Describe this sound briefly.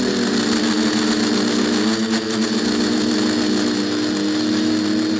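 Quadcopter's electric motors and propellers running up close, a steady buzzing hum whose pitch wavers slightly with the throttle, with a thin high whine above it.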